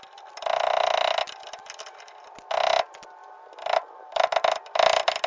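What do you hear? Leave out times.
Pliers and a steel pick working a cotter pin out of a rear axle nut: irregular bursts of metal scraping and clicking.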